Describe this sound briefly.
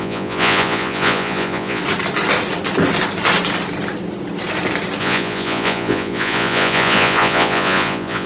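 Plastic bags and wrap rustling and crinkling as chair parts are handled inside a cardboard box, with a few light knocks.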